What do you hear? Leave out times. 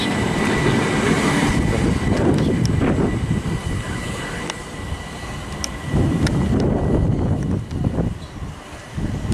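Southern Class 377 Electrostar electric multiple unit running along the platform, a steady rumble of wheels on rail with a high-pitched whine made of several held tones above it.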